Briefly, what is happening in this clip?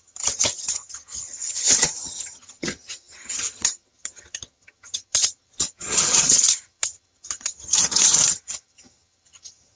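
Cardboard shipping box being handled and opened.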